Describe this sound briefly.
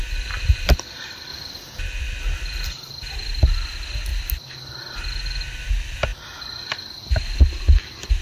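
Handling noise and footsteps on the camera's microphone: low rumbling and dull thuds that start and stop, with scattered sharp clicks. A faint, thin high tone comes and goes behind them.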